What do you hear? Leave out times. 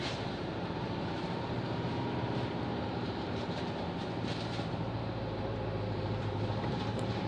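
Engine and road noise heard from inside a moving bus.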